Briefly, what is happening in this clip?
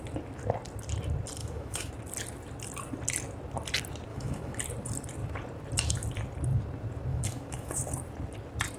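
Close-miked wet chewing and lip smacking of rice and fish curry eaten by hand, with the squelch of fingers mixing rice into gravy on the plate. Many short irregular clicks and smacks.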